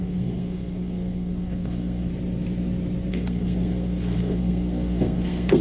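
A steady low hum with faint hiss, the background of an old television recording, and one short knock near the end.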